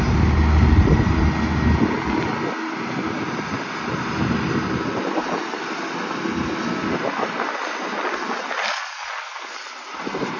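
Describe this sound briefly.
Diesel engine of a wheel loader working a stockpile.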